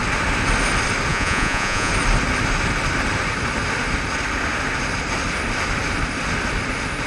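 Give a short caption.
Steady wind rush and road roar while a Honda CBF500 motorcycle cruises at speed, its 499 cc parallel-twin engine running evenly underneath, heard from a helmet-mounted camera buffeted by the wind.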